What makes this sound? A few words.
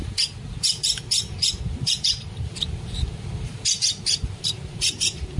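myna chick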